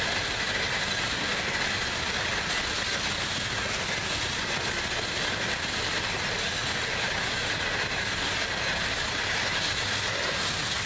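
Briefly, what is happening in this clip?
Loaded coal cars of a long freight unit train rolling past: a steady rumble of steel wheels on rail, with a faint steady high ringing over it.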